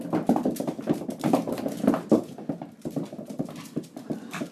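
Small dogs playing on a hardwood floor: a rapid patter of claw clicks, knocks and scuffles, with a few brief dog vocal sounds.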